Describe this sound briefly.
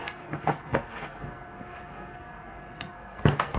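Packing a hard-shell suitcase: clothes and items handled and set inside with scattered soft knocks and rustles.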